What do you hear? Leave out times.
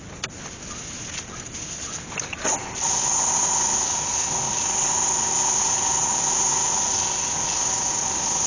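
A few small clicks from handling the wax tin.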